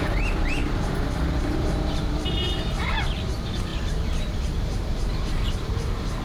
Parrot shop, In the shop selling parrots, Cicadas, Traffic sound